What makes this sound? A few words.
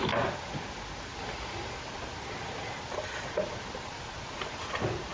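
hand tools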